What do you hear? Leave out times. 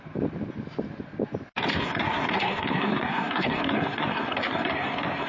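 A tractor towing a trailer pulls away with a low chugging engine.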